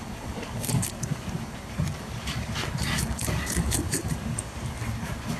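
Guinea pig biting and chewing a piece of cucumber: irregular crisp crunches and clicks, the sharpest about a second in and again around three and a half to four seconds.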